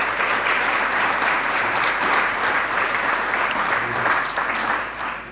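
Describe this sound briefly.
Audience applauding steadily.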